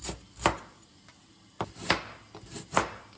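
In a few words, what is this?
knife chopping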